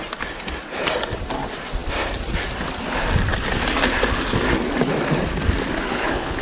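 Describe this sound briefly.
Mountain bike ridden along a dirt trail: wind rushing over the microphone with a steady low rumble, swelling and easing, and many irregular knocks and rattles from the bike over rough ground.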